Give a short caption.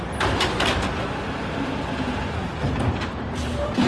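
City of Los Angeles automated side-loader garbage truck collecting curbside bins.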